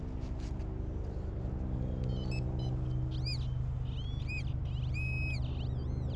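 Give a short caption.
A steady low mechanical drone, like an engine running, holds throughout.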